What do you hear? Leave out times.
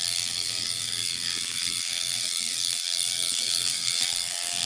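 Coil tattoo machine buzzing steadily as it runs needles into the skin.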